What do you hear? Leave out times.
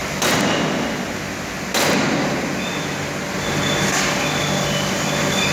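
Drop-forging hammer striking hot steel in its die.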